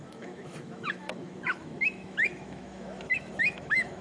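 Short, high animal calls, about a dozen in quick, irregular succession, each swooping up or down in pitch. There is one sharp click about a second in.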